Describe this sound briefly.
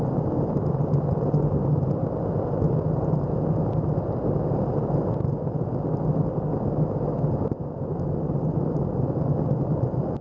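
Electric skateboard rolling fast over asphalt: a loud, continuous rumble of the wheels on the rough road surface over a steady low hum.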